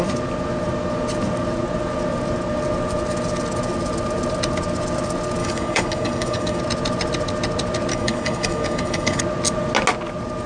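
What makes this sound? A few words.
metal parts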